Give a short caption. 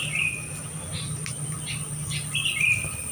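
Orchard ambience: a steady high-pitched insect drone.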